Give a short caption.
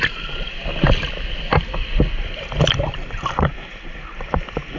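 Seawater sloshing and splashing against a camera held at the water's surface, with frequent small slaps and gurgles.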